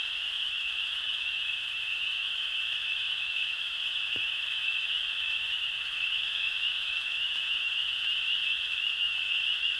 Lunsford Corner, Lake Maumelle, Arkansas, USA - Middle of night frog & insect drone in Ouachita forest
Excerpt (1 am, March 19, 2020) from a 14 hour long recording made in this location using MikroUsi (Lom) mic pair attached to a tree (head-spaced) about 40 cm above ground, into a Sony A10 recorder (128 Gb micro-SD card) powered by an Anker power bank (USB connector). This is about a 10 minute period during a light rain, with cricket frogs, spring peepers (frogs), other frogs, crickets and other insects calling constantly. The entire forest is reverberating with these sounds in all directions, creating a blend of hundreds (or thousands) of sounds that drone on all evening and all night. When I was there setting up the recorder, the frogs where so (painfully) loud that I wore headphones as ear protection.